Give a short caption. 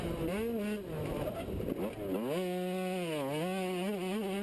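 Yamaha YZ125's single-cylinder two-stroke engine ridden hard on a motocross track, revving up through the gears and dropping off sharply when the throttle is chopped, over and over.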